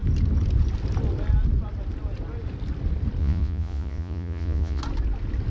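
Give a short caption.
Steady wind buffeting the microphone with a deep rumble, over the wash of choppy lake water against a rocky shore.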